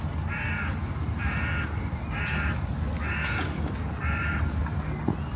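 A bird calling: six short calls about a second apart, the last near the end of the fifth second, over a steady low rumble.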